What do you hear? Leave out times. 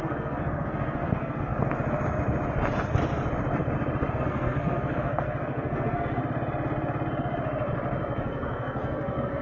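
Vehicle running steadily as it travels along, with wind and road noise on the microphone.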